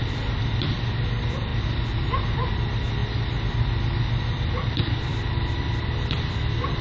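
Steady hiss and low electrical hum from a security camera's microphone, with a faint high whine and a few faint sharp clicks.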